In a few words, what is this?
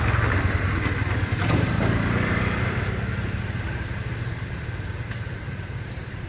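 traffic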